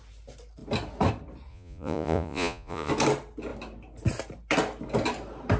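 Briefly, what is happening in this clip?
A string of knocks, bumps and rustles from things being handled and moved about.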